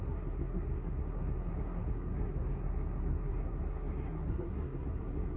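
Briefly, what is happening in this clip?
Class M9 diesel-electric locomotive's engine idling while stationary, a steady low running note with a fast even pulse.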